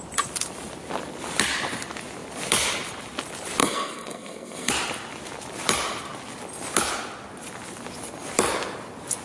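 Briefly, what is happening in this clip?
A Schrade Makhaira brush sword chopping into the trunk of a dead tree.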